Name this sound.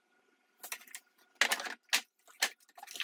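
electric screwdriver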